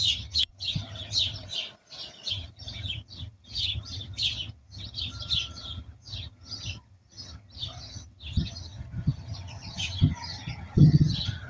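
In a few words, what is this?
songbird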